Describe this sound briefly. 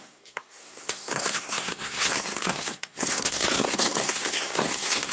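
Crumpled wrapping paper rustling and crinkling as it is pulled away from a packed plant.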